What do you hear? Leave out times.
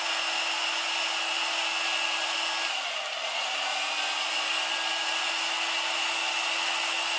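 Paint-stripper heat gun, fitted with an old soldering iron's barrel as a narrow nozzle, running steadily as a hot air desoldering tool: the fan gives a steady hum and whine under the rush of air.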